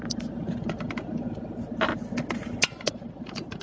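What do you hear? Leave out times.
Car cabin noise while driving.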